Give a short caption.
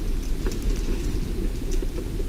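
Underwater sea ambience: a steady low rumble with many scattered crackling clicks and ticks.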